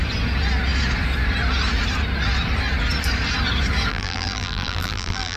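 A large flock of migratory waterfowl calling in the sky, many overlapping calls forming a steady chatter.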